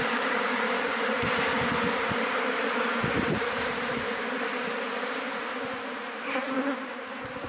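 A mass of African honey bees buzzing steadily around an opened hive, a dense hum, with a single low knock about three seconds in. The buzz gets a little quieter near the end.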